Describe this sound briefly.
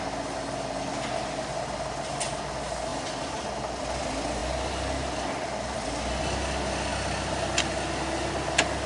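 Pratt & Whitney Model C geared-head engine lathe running: a steady mechanical hum from its gear drive.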